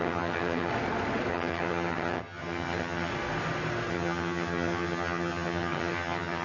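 Countertop blender running, blending coconut flesh into coconut water to make coconut milk. The motor dips for a moment about two seconds in, then cuts off near the end.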